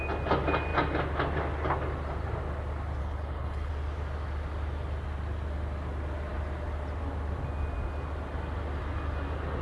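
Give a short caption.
Heavy earthmoving machinery heard at a distance: excavators and dump trucks running with a steady low rumble.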